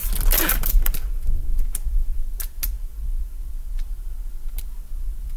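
A hardcover picture book being handled and held up open: a rustle of the pages and cover as it is turned round, then a few faint ticks of fingers on the book, over a steady low hum.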